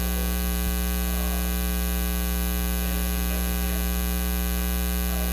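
Steady electrical mains hum, a low drone with a ladder of higher tones above it, running at an even level.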